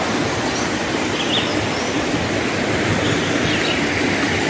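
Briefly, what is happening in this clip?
Riverside outdoor ambience: a steady background hiss with a few faint, short bird chirps scattered through it and a thin, steady high-pitched tone.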